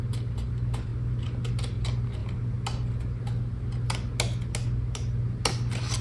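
Scissors snipping through a decal sheet: a run of faint, irregular clicks, over a steady low hum.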